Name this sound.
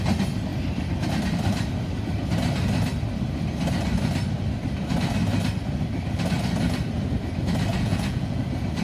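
freight train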